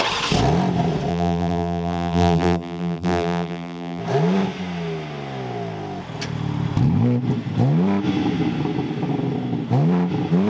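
BMW M4 Competition's 3.0-litre twin-turbo inline six idling and being revved in a series of quick blips, each rising sharply and dropping back to idle, heard from behind at the quad exhaust tips.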